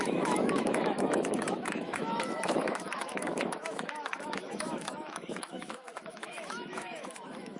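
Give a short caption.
Many voices of players and sideline spectators talking and calling out over one another outdoors, with scattered sharp clicks.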